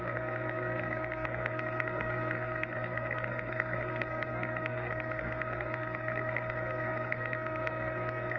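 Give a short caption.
Aquarium pump humming steadily: a loud, unchanging mechanical drone with a low hum and a few steady higher tones.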